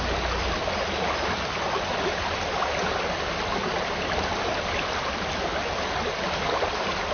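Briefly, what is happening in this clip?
Shallow forest stream flowing over stones, a steady rush of running water.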